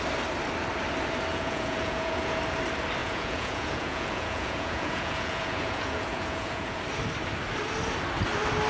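Freight train rolling past: a steady rumble and rush of noise, with a faint steady whine that shifts to a lower pitch about seven and a half seconds in.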